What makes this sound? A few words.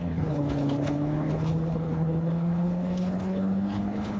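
rally car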